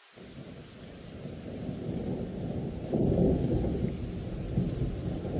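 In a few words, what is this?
thunder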